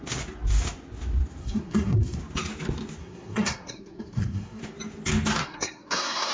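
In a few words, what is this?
metal tapping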